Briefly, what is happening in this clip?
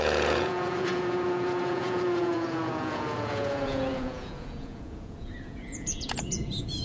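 New Holland T7060 tractor's six-cylinder diesel running steadily under load while pulling a plough.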